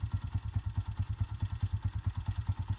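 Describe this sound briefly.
An engine idling steadily, with a fast, even low thumping.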